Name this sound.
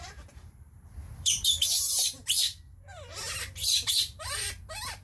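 monkey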